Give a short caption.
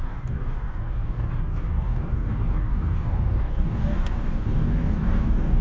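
A 1973 GMC C2500 pickup truck driving, heard from inside the cab. A loud, steady low engine and road rumble, with the engine note stepping up and down a few times as the truck changes speed. A few short clicks or rattles.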